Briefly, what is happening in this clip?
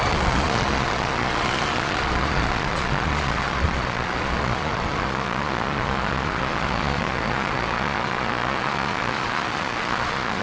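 Boeing 767 freighter's jet engines at taxi power: a steady rushing hum with a faint high whine.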